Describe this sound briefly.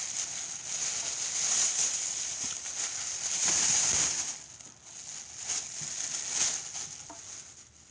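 Plastic bag rustling and crinkling as it is handled.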